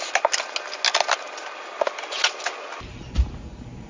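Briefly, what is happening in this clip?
Cabinet assembly: a cordless drill driving screws in short runs, small metal clips clinking, and plywood panels knocking and scraping as they are fitted together.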